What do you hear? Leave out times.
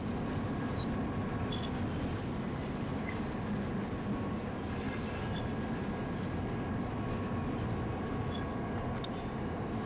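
Double-stack container train's well cars rolling past close by: a steady rumble of steel wheels on rail.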